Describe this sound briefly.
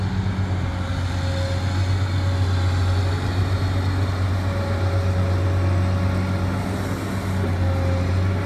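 Cat M316D wheeled excavator's diesel engine running steadily under load, with a hydraulic whine that comes and goes as the boom and bucket move and the upper structure swings.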